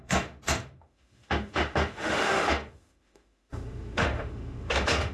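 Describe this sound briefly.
Hammer blows.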